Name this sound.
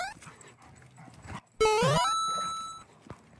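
dog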